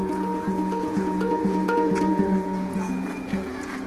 Park Güell, Barcelona
a hand drum in Park Güell